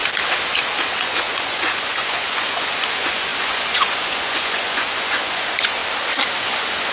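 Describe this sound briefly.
A person biting into and chewing a crispy battered chicken leg.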